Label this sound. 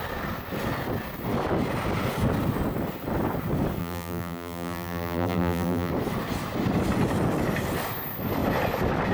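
freight train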